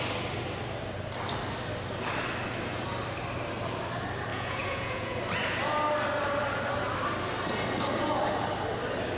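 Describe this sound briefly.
Badminton rackets striking shuttlecocks, sharp cracks at irregular intervals echoing in a large hall, with players' voices between them.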